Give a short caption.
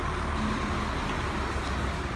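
Steady outdoor background noise, a low rumble with a hiss over it, broken by a few faint clicks.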